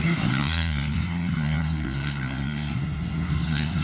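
Several MX2 motocross bikes racing, their engines revving at different pitches at once as they ride through a dirt corner.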